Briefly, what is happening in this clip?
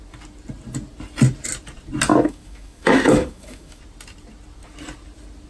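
A few short clicks and scraping sounds of hand tools being handled during soldering work.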